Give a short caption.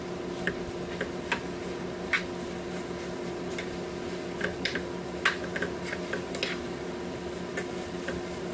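Stir-fried flat rice noodles and vegetables being tossed and mixed in a nonstick pan: scattered light clicks and taps, over a steady low hum.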